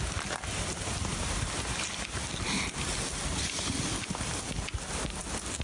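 Steady rain pattering, with many small sharp drop taps, and wind rumbling on the microphone.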